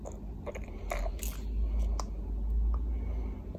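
A baby gnawing and mouthing a teether, with a run of short wet smacks and clicks, over a low rumble from about half a second in.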